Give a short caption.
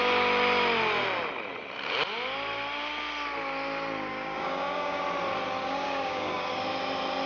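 Air-powered orbital polisher with a foam pad running against a car's front bumper, giving a steady whine whose pitch wobbles up and down.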